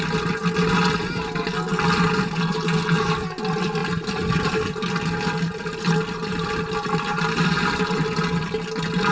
Recording of water pool machine in Saint Nicolai Park.
Recorded with Sony PCM D100